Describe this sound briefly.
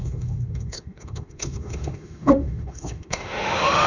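Screwdriver tip scraping and prying at the rusted steel hubcaps of a pressed-steel toy truck's rubber wheels: scattered scrapes and clicks.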